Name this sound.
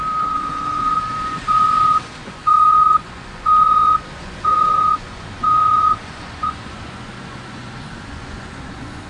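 backup alarm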